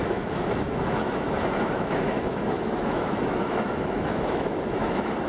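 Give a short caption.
New York City subway D train pulling into an underground station, its rumble building after a steady early whine and staying loud as the cars run past with wheels clattering over the rails.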